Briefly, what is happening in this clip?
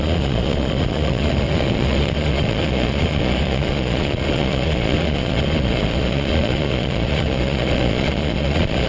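Honda VFR800 motorcycle riding steadily at road speed: a constant rush of wind on the microphone and tyre-on-asphalt noise, with the bike's V4 engine running underneath.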